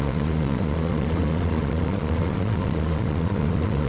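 A steady low machine hum, unchanging throughout.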